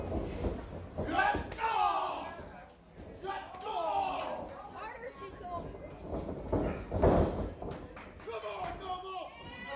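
A heavy thud of wrestlers' bodies hitting the wrestling ring mat, loudest about seven seconds in, among people shouting.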